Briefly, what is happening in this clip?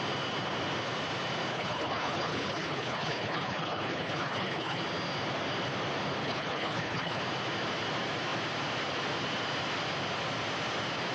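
Pair of MiG-21 jet engines on the Big Wind fire-fighting machine running steadily at high power, with water injected into the exhaust: a continuous, even jet rush with a faint steady high whine, the blast used to blow out an oil-well fire.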